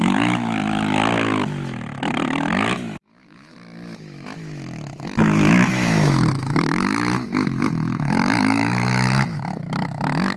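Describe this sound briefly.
Suzuki LTR450 quad's single-cylinder four-stroke engine revving hard under riding, its pitch repeatedly climbing and dropping as the throttle is worked, with dirt and gravel clatter.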